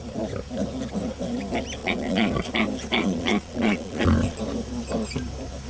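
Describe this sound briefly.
Pigs grunting continually in short low grunts.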